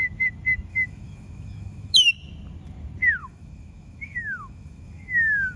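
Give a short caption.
Alexandrine parakeet whistling.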